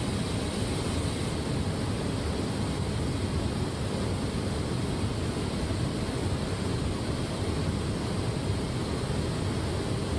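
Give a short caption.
Steady rushing air noise of a robotic car-body paint booth, with no distinct knocks or changes.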